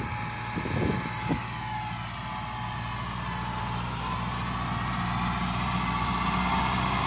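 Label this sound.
tractor engine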